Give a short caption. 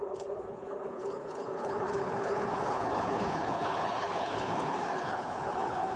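VR electric commuter train running through the station without stopping.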